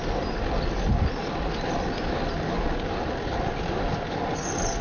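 Steady wind and road noise from a road bike climbing slowly on asphalt, with a single low thump about a second in.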